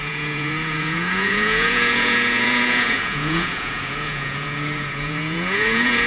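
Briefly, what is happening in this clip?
Two-stroke snowmobile engine under way, its pitch rising and falling again and again as the throttle is opened and eased, over steady wind rush.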